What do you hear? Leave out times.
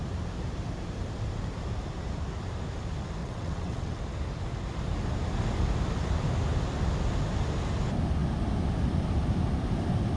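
Steady rush of a fast mountain stream tumbling over rocks as white water.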